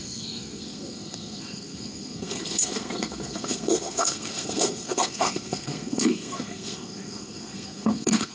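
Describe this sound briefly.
Handling noises of art supplies being slipped into the elastic loops of a canvas pencil roll: scattered clicks, taps and fabric rustles.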